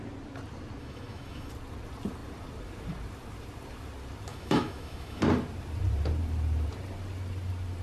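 Beetroot dough balls deep-frying in hot oil in a pan, with a faint steady sizzle. Two sharp knocks, about four and a half and five and a half seconds in, are the loudest sounds, and a low hum sets in just after.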